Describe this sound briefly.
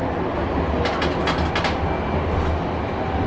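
Nockebybanan light-rail train running, heard from on board: a steady low rumble with scattered sharp clicks and knocks, and a faint whine that slowly falls in pitch.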